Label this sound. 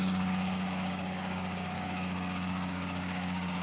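vehicle engine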